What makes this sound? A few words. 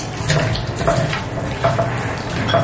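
mixing bowl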